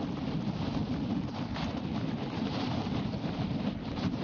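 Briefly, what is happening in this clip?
Wind buffeting a wheel-mounted camera's microphone at speed, with the steady rumble of a tyre on a gravel track and many small clicks of loose stones.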